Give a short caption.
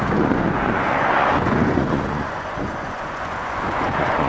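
Wind buffeting a GoPro's microphone on a moving bicycle in strong gusts.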